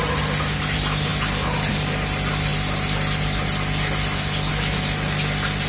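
Steady hum of an aquarium pump with the even hiss of moving water.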